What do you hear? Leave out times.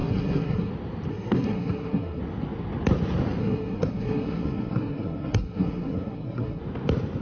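Fireworks bursting.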